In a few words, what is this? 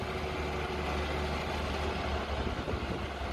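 motor grader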